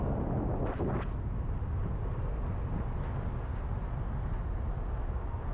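Car driving along, heard from inside: steady engine and road noise, with a short rush of wind noise about half a second in.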